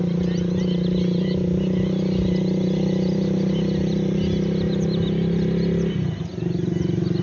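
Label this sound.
drone and birds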